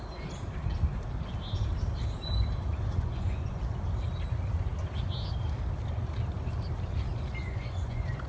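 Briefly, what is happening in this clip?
Soft hoofbeats of a horse trotting on arena dirt, over a steady low outdoor rumble, with short bird chirps now and then.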